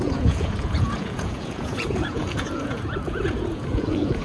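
Birds calling: low, wavering cooing repeated throughout, with a few short high chirps, over a steady low rumble.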